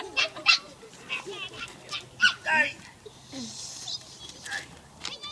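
Police dog snorting and grunting through its nose as it holds a full bite on a decoy's bite suit, in short scattered bursts, amid children's voices.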